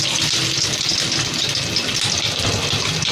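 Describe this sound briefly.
Fish frying in hot oil in a pan.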